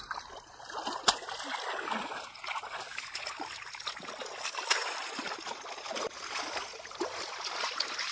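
Hands sloshing and splashing through shallow muddy water, with a continuous trickle and many small splashes as the water and mud are groped through by hand. One sharp slap of water stands out about one and a half seconds in.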